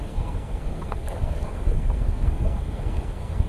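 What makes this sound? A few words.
wind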